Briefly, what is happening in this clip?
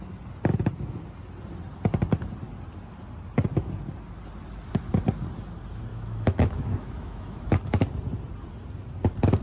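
Aerial firework shells bursting one after another in a finale barrage.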